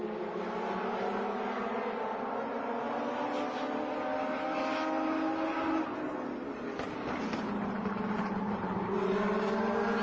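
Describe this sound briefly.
Legend race cars lapping a short oval, their small four-cylinder motorcycle engines running at high revs. The engine note rises and falls as the cars go around.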